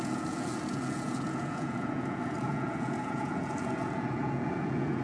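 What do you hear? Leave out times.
Steady machine hum with several held tones over a low rumble, unchanging throughout.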